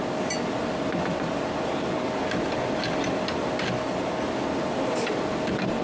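Scattered light clicks and taps of computer parts being handled as a CPU heatsink is picked up and set down onto the processor on a bare motherboard, with a sharper click just after the start and a small cluster near the end. A faint steady hum runs underneath.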